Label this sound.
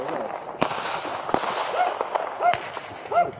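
fireworks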